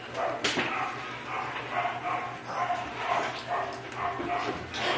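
A dog whimpering in a string of short, pitched cries, about two or three a second, with one sharp click about a second in.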